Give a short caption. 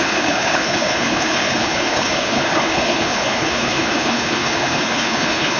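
Industrial heat gun blowing steadily, an even rushing hiss of fan and hot air with a faint steady hum in it, as it melts a layer of beeswax encaustic.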